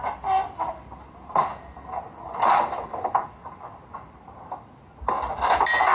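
Foosball table in play: rods sliding and spinning, the ball clacking against the figures and the table walls in scattered knocks, busier near the end.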